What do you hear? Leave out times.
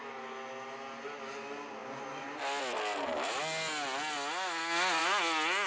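Repsol Honda MotoGP racing motorcycle's engine revving, its pitch rising and falling in quick waves as the throttle is worked while the bike rides on snow.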